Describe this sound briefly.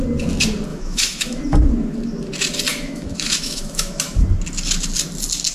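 Kitchen knife cutting a red onion on a plastic chopping board: irregular runs of quick, crisp cuts and taps of the blade on the board.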